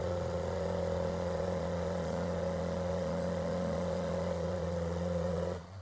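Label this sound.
engine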